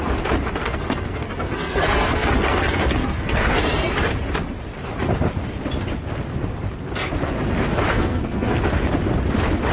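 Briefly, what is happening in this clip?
Strong wind gusts buffeting a hot tent, heard from inside: a loud rumbling roar that surges and eases, with frequent sharp snaps and flaps of the tent fabric.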